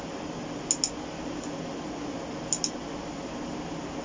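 Two faint double-clicks of a computer mouse, one pair about a second in and another near three seconds, over a low steady hum.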